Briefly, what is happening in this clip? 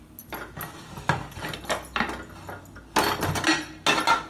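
Aluminium pressure cooker being opened: the whistle weight lifted off the vent and the lid worked free of the pot, a series of short metallic clinks and knocks.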